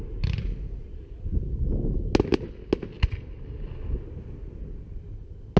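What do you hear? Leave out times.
Aerial firework shells bursting.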